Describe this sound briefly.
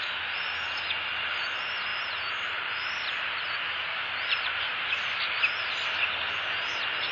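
Outdoor ambience at a bald eagle nest: a faint, steady hiss with one steady high tone, dotted with many short, high, falling chirps.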